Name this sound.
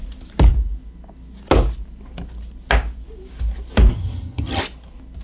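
shrink wrap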